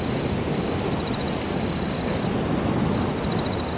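Crickets chirping faintly: a thin, steady high trill with short pulsed bursts about every two seconds, over a low background hiss.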